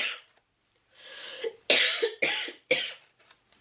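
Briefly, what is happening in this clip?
A woman coughing.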